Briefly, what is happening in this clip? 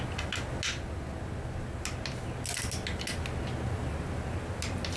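Click-type torque wrench ratcheting in short bursts as bolts on an outboard V6 powerhead are drawn down on the final pass to 100 inch-pounds, over a steady low hum.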